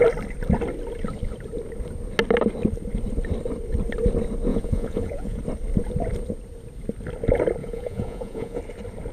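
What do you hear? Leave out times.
Muffled underwater handling noise from a camera in its waterproof housing.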